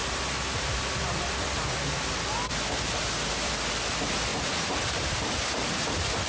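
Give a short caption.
Water pouring down a man-made waterfall wall and splashing into a pond, a steady rushing hiss.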